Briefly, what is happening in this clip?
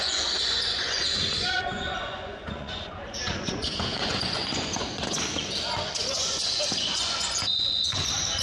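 A basketball being dribbled on a hardwood gym floor, repeated bounces echoing in a large hall, under indistinct voices of players and onlookers.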